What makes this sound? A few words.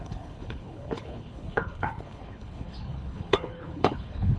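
rooster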